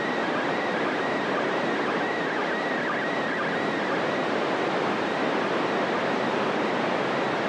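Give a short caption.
FM radio receiver on 145.800 MHz giving a steady hiss of static.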